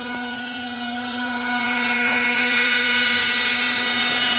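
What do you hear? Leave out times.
Small 12 V electric transfer fuel pump running steadily, a buzzing electric hum as it draws fuel out of the tank through a hose.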